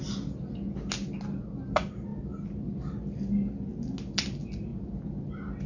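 Snow crab leg shells snapped and cracked apart by hand: three sharp cracks, about a half, one and a half and four seconds in, with fainter crackles between.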